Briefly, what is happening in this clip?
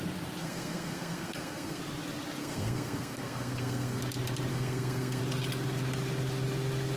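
BMW M50NV straight-six, fitted with a lightweight flywheel, heard from inside the cabin as it revs up through the gears.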